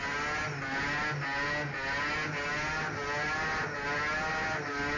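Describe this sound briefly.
Mazda RX-3's fuel-injected 13B peripheral-port rotary engine revving hard during a burnout, the rear tyres spinning and smoking.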